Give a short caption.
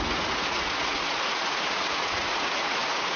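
Heavy thunderstorm rain falling steadily.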